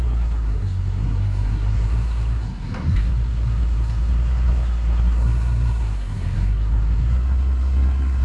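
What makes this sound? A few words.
tractor engine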